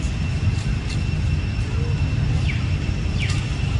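Outdoor ambience: a steady low rumble under a continuous high insect drone, with two short falling chirps near the end.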